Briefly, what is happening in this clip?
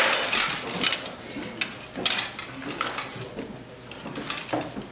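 Armoured combat with rattan swords: irregular sharp clacks and knocks of sword blows landing on steel helmets, plate armour and a wooden shield.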